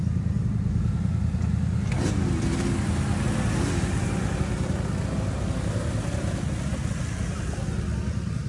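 Several ATV engines running together with a steady low rumble; about two seconds in, one ATV close by revs up, its engine note rising and wavering for a couple of seconds.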